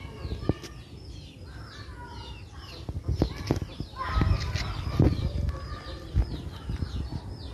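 Small birds chirping over and over in short, quick notes, with several sharp knocks scattered through and a brief noisy flurry about four and a half seconds in.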